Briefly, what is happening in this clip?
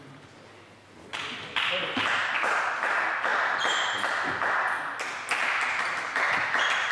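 Table tennis ball clicking off bats and table.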